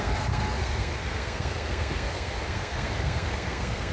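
Steady outdoor background noise: a shallow creek running, with uneven low wind rumble on the microphone.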